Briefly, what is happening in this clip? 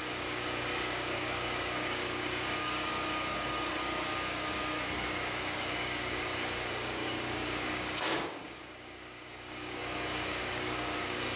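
Nail gun firing nails into overhead wood blocking between ceiling joists.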